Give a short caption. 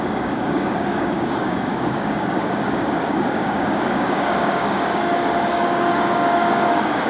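Steady rumble and hiss of trains as an ALCO WDM-3A diesel locomotive approaches on the adjacent line.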